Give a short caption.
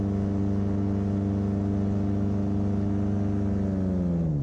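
Paramotor engine and propeller running at a steady pitch.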